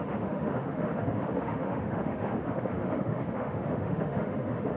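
Boiling hot-spring vent in a geyser basin, splashing water and venting steam: a steady rushing, churning noise.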